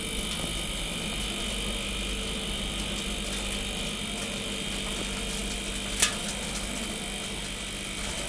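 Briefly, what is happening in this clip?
Cotton candy machine running, its motor spinning the heated head that throws out pink sugar floss: a steady mechanical whir.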